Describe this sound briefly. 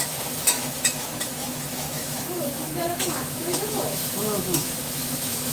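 Food sizzling in a small metal wok on a gas burner as it is stirred, with a steady frying hiss and a handful of sharp taps and scrapes of the spatula against the pan.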